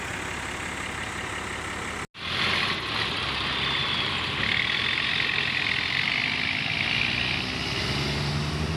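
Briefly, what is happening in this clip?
Large tour bus diesel engine running steadily close by. After a cut, road traffic with a bus driving past.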